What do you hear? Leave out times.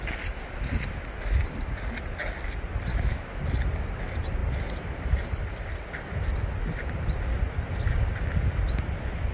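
Footsteps scuffing and crunching on sandy granite trail, in irregular steps, over a steady low rumble of wind on the microphone.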